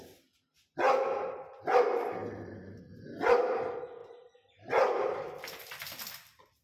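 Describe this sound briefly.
Rottweiler barking repeatedly.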